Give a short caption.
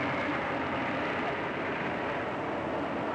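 Jet engines of a formation of de Havilland Vampire and Gloster Meteor fighters flying over: a continuous loud rush with whining tones that rise and fall in pitch as the aircraft pass.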